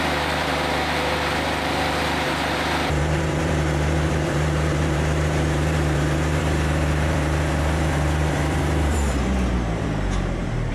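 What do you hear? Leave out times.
Wood-Mizer LT40 Wide sawmill's diesel engine running steadily.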